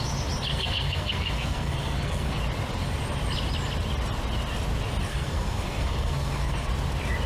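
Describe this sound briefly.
A flock of American robins calling: scattered chirps and downward-swooping notes.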